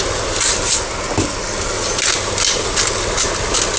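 Tuna steaks sizzling in a hot oiled frying pan, with a run of short crunching clicks from a hand salt-and-pepper grinder being twisted over the pan.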